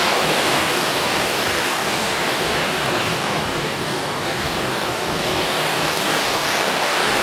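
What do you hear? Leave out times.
Steady rushing of wind and sea on a moving ferry's open deck.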